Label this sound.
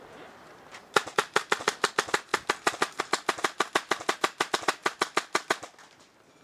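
airsoft gun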